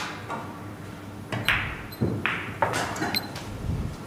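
A cue tip strikes the cue ball right at the start. Over the next few seconds come several faint, sharp clicks of the balls hitting one another and knocking off the cushions of a Chinese eight-ball table.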